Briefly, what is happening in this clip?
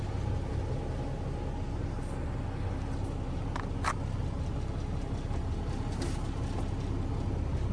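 Diesel engine of a Mack Granite stone slinger truck running steadily.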